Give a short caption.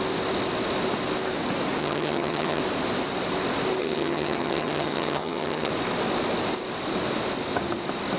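Outdoor field ambience.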